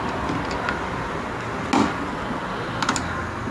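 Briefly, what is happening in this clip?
Plastic clicks and taps of a Navcity NG100B action camera's clear waterproof housing being pushed onto its plastic helmet mount.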